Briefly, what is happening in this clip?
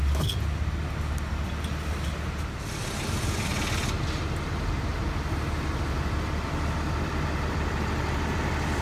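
Bucket truck running and powering its aerial boom hydraulics.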